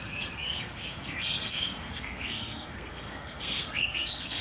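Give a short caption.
A crowd of small birds chirping continuously, a dense chatter of short, high chirps.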